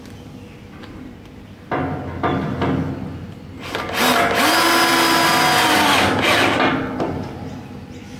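A few knocks of metal parts being handled, then a power drill runs steadily for nearly two seconds about halfway through, driving a screw to fix the sliding door's lower guide.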